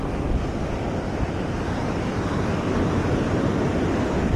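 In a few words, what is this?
surf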